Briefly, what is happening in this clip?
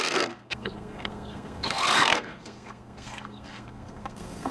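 Cordless drill driving screws into a plywood cabinet box in short runs.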